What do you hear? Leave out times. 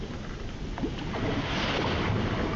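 Water lapping against the hull of a small boat.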